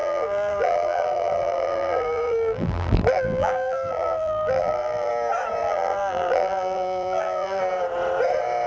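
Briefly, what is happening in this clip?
Two Airedale terriers howling together, long wavering howls overlapping at different pitches, set off by an emergency vehicle siren.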